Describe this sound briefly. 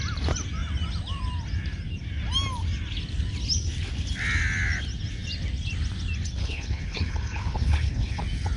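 Outdoor bird calls: many short high chirps scattered throughout.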